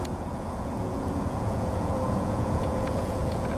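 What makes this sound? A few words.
car engine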